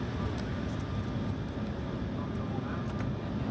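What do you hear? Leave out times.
Steady cabin noise inside an Embraer 170 airliner on final approach: the rush of its twin CF34 turbofan engines and the airflow over the lowered flaps, holding an even level, with a faint steady hum over it.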